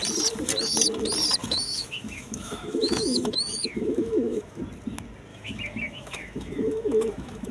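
Domestic pigeons cooing: low, wavering coos in three or four bouts, with quick high chirps repeating through the first half.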